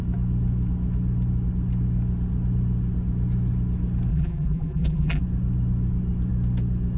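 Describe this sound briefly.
Semi truck's diesel engine idling inside the cab, a steady low hum. Over it, scattered crinkles and clicks of a vacuum-sealed plastic package being cut with scissors and peeled open.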